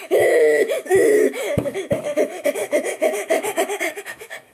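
A boy laughing loudly in quick repeated bursts that weaken and trail off near the end, with two dull thumps about two seconds in.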